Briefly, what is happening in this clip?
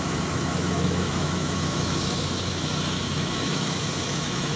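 Diesel engine of a 12,500 lb class pulling farm tractor running hard under full load as it drags a weight-transfer sled down the track. It holds a steady, loud drone.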